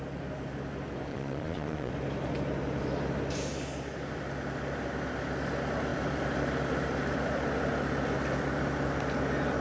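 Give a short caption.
Diesel truck engine idling steadily, a low even drone.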